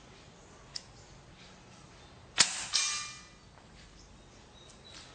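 A single shot from an FX Impact MK2 .22 PCP air rifle about two seconds in: a sharp crack, followed about a third of a second later by a second report that rings briefly and fades over about half a second.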